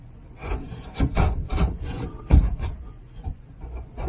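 A hand carving tool cutting into cottonwood bark in a quick run of short, irregular scraping strokes, the sharpest one about two and a half seconds in.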